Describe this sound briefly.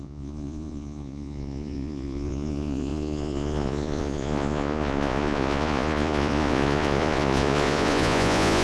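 Sport motorcycle pulling away and accelerating hard through several gears.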